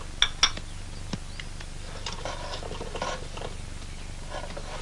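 Two sharp knocks close together about half a second in, then faint scattered clicks and rustling over a steady low hiss.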